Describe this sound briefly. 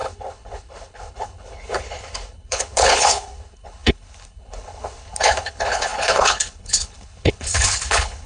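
Clicks and plastic-and-metal clatter as the lamp module is unscrewed and lifted out of a BenQ MH741 projector: scattered small clicks.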